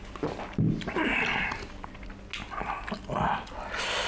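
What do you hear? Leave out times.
Eating sounds at a table.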